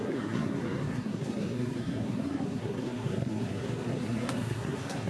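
A steady, low engine drone, with a few faint clicks.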